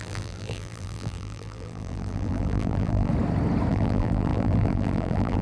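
A boat under way on the river: about one and a half seconds in, a steady low rumble starts, grows louder and holds, with a light wash of moving water.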